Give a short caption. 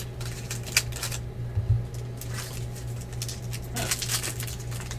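Foil trading-card pack wrappers being torn open and cards shuffled by hand: a string of short crinkles and rustles.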